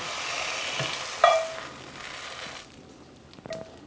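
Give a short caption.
Diced chicken in honey teriyaki sauce sizzling in a stainless frying pan while a utensil stirs it, clicking against the metal now and then.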